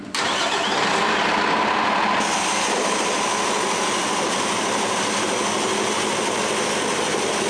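Fire truck's diesel engine starting and running steadily. About two seconds later a loud rushing hiss joins in, the Trident automatic air primer blowing air to pull the dry pump and empty suction hoses into prime.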